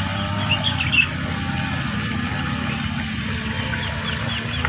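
Outdoor ambience: a steady low rumble of wind on the microphone, with faint wavering bird calls and a few short high chirps about a second in.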